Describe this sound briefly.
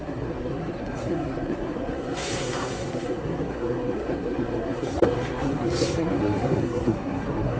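A Mercedes-Benz Citaro bus heard from inside the saloon, its diesel engine and drivetrain running as the bus pulls away and gathers speed.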